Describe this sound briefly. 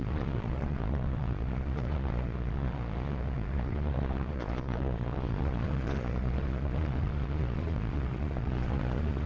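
Heavy wind buffeting on a bike-mounted camera's microphone during a fast downhill ride: a loud, steady low rumble with constant crackle.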